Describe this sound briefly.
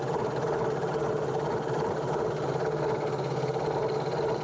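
Craftsman 22-inch scroll saw running steadily, its blade stroking up and down as it cuts an outline through a wooden board, a continuous even buzz.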